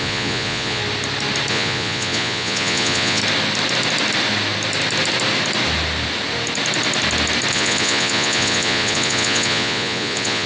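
Small plastic clicks in quick runs of about ten a second, broken by short pauses: a computer mouse's scroll wheel ticking through its notches.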